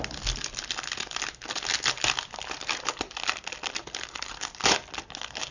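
Plastic cello wrapper of a 2020-21 Prizm NBA card pack crinkling and crackling as it is torn open by hand, with a sharper, louder crackle about four and a half seconds in.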